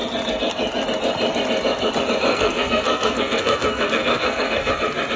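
Lionel O-gauge Union Pacific Big Boy model steam locomotive running past, giving a rapid, even chuffing of about four beats a second with light clicking from the wheels on the track.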